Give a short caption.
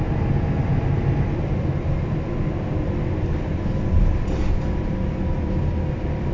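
Mercedes-Benz O530 Citaro Facelift city bus heard from inside on the move, its diesel engine running at low load.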